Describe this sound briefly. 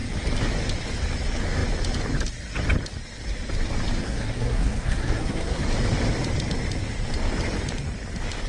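Wind rushing over the camera microphone and mountain bike tyres rolling fast on dirt singletrack, with many small rattles and clicks from the bike.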